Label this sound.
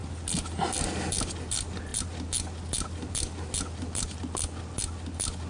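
ratchet wrench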